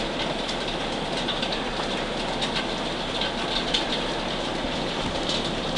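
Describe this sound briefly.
Heavy rain with hail pouring down in a steady hiss, with frequent sharp clicks and taps of stones and drops striking the deck and nearby surfaces.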